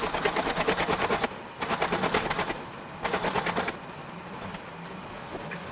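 Weilan BabyAlpha robot dog's leg motors running with fast, faint ticking as it walks itself onto its charging dock, in three short spells that stop about three and a half seconds in as it settles down to charge.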